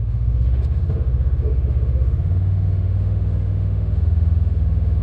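Engine of a Polaris utility vehicle running with a steady low drone, the pitch shifting slightly about halfway through.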